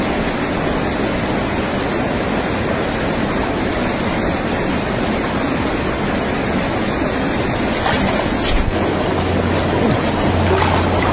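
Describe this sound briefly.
River water running over stones in a shallow rocky stretch: a steady, even rushing wash.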